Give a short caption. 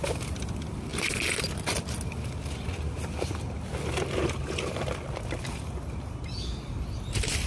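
Steady low rumble of road traffic, with irregular clicks and metallic rattles of gear being handled close to the microphone.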